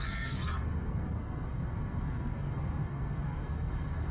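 A toddler's brief high-pitched squeal in the first second, then a steady low rumble of downtown city background noise.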